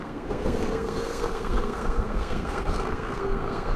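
A motor vehicle running close by on a city street, a steady humming tone that comes in about half a second in, over traffic and street noise.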